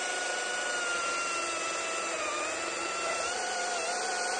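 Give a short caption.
Top-handle chainsaw running at full speed while cutting into a log, its whine dipping and wavering in pitch as the chain bites into the wood.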